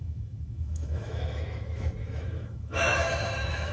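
A woman exhaling in a long sigh about three seconds in, over a low steady hum; the sigh goes with her nervousness.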